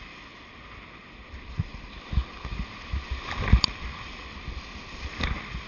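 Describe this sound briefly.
Rushing whitewater of a river running high, heard from a kayak.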